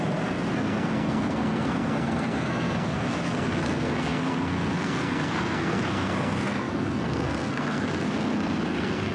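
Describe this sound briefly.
Many V8 race-car engines running together in a pack, a loud continuous drone whose pitch keeps swelling and dipping as the cars rev and lift.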